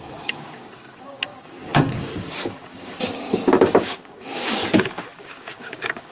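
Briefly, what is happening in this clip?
Wooden cupboard doors in a small cabin being opened and handled: a string of scattered knocks, clicks and rustles, with no steady machine sound.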